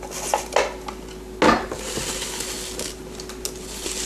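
Plastic vegetable chopper being handled and pressed, its lid not fitted right: a few light clicks, a louder knock about one and a half seconds in, then a soft rustling noise.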